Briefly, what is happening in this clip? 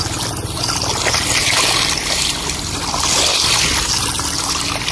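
Water gushing steadily from a propeller pump's outlet pipe into a flooded rice paddy. Under it runs the steady hum of the Komatsu G260 two-stroke brushcutter engine that drives the pump.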